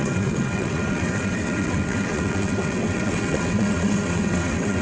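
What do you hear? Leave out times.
Freight train cars, tank cars and covered hoppers, rolling past on the rails with a steady rumble and wheel noise. Several steady high tones run through it.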